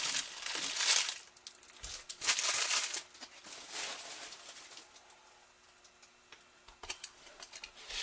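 Foil Panini Prizm basketball card pack wrappers crinkling in the hands in several bursts, then going quieter, with a few light taps on the table near the end.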